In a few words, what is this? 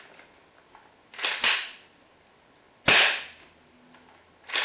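airsoft rifle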